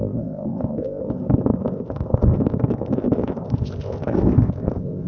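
Small motorcycle engine running while riding a muddy, flooded dirt road. The tyres splash through puddles and knock over the rough surface, loudest from about two to five seconds in.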